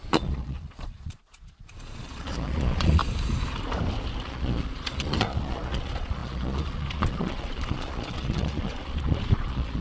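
Mountain bike rolling over a rocky dirt trail, with tyre rumble and scattered clicks and knocks from the bike rattling. Heavy wind buffets the GoPro's microphone. It briefly goes quieter about a second in, then stays loud and steady.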